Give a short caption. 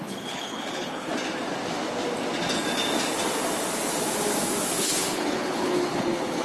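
ÖBB class 4020 electric multiple unit pulling into the platform, its running noise growing louder as it approaches.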